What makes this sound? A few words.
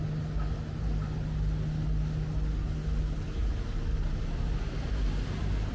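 street traffic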